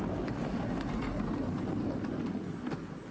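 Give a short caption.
A small narrow-gauge steam tank locomotive running past on 19-inch gauge track with its carriage, a steady rumble scattered with small sharp clicks.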